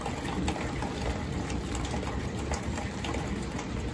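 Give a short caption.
Rain pattering steadily: a soft, even hiss with scattered taps of single drops.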